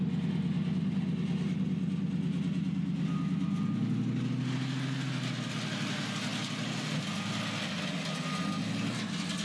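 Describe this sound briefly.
Lamborghini Gallardo's V10 engine running through a pair of huge cone-shaped exhaust extensions at low speed. Its pitch rises and falls with light throttle.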